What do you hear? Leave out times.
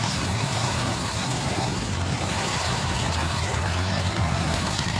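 Mega mud truck's engine running hard as the truck drives through the dirt and mud.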